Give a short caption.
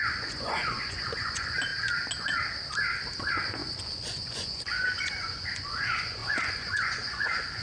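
Forest ambience.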